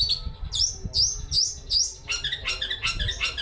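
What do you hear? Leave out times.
Long-tailed shrike singing a harsh, rough chatter like a sewing machine.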